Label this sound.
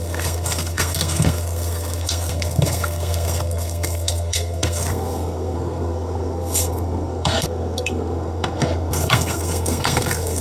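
sink water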